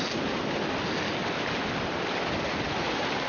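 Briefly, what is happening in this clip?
Seawater surging and washing through a narrow rock gully on a rocky shore, a steady rushing wash.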